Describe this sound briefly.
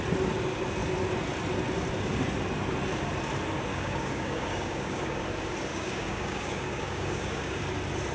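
Heavy diesel engines of a Scania tipper truck and an asphalt paver running steadily, with a steady mid-pitched hum over the engine noise.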